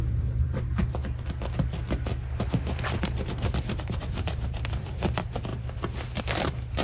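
Sharp knife cutting through a mattress's quilted fabric cover and padding: a run of small crackly snips and rasps, with a few louder rasping strokes about two and a half seconds in and near the end.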